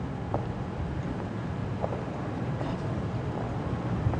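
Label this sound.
footsteps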